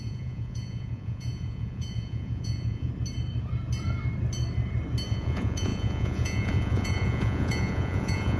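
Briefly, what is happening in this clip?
C.P. Huntington miniature locomotive approaching and passing, its engine a low steady hum that grows louder.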